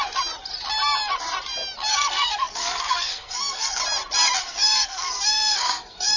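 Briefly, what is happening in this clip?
A large flock of common cranes calling, many trumpeting calls overlapping without pause.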